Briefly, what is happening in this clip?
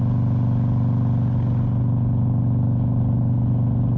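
2001 Harley-Davidson Road King's Twin Cam 88 V-twin engine running on the road.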